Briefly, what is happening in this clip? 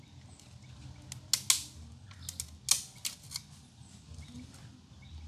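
Wood fire crackling: irregular sharp pops and snaps, about a dozen, over a low steady rumble.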